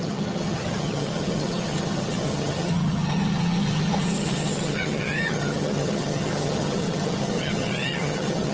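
A single low, drawn-out animal call lasting about a second, a third of the way in, over a steady outdoor background; a bird chirps in two short bursts later on.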